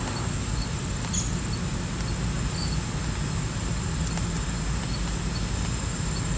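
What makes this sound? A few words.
match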